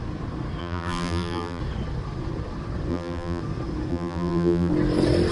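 Motor scooter engine running steadily at riding speed over a low road rumble. About four seconds in, an engine grows louder and more pitched for a second and a half, then eases off.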